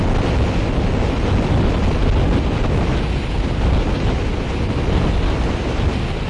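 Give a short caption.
Wind rushing over a helmet-mounted camera's microphone on a moving motorcycle: loud, steady buffeting noise, heaviest in the low end, that covers any engine sound.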